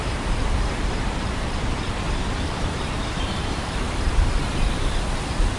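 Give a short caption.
Wind blowing through a field of ripe wheat, the stalks rustling in a steady hiss, with a low wind rumble that swells and fades in gusts. Faint bird chirps come through now and then.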